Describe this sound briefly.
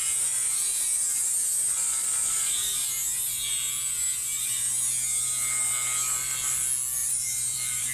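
Dremel rotary tool with a thin abrasive cut-off disc cutting through a small metal suspension plate, the motor running steadily with a high grinding hiss as the disc bites, throwing sparks.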